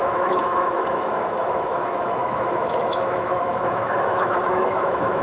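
2018 RadMini electric fat-tyre bike cruising at about 24 mph: a steady whine of several tones from the hub motor and tyres over road and wind noise, with a few faint ticks.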